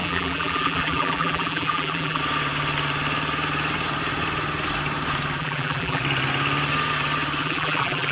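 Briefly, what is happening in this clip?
Honda CB750 motorcycle engine running steadily as the bike is ridden.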